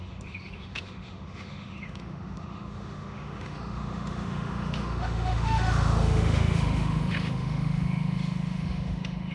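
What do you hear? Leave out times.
Small birds chirping throughout, over a low steady hum. A motor vehicle passes on the road.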